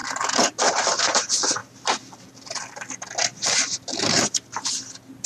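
Scissors cutting through folded coloured card: a series of uneven cuts with short pauses between them, with the card rustling as it is handled.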